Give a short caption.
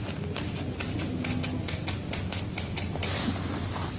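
Hands scrubbing a foam-lathered scalp: a dense, wet crackle and squish of shampoo bubbles.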